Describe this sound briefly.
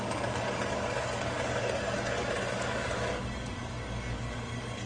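Metal lathe running steadily while single-point threading an Acme lead screw with a carbide insert.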